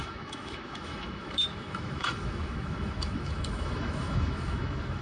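Light clicks and taps of a T-handle hand tool and small parts against a chainsaw's housing and the floor, about six in all, the sharpest a little past two seconds in, over a steady low rumble.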